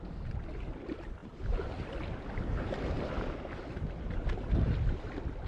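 Wind buffeting the microphone in gusts over small sea waves lapping and splashing around the wading angler.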